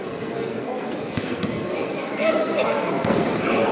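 Gloved strikes landing on protective gear during a full-contact bout, dull thuds with one sharp smack a little past three seconds in, over the chatter of voices echoing in a large hall.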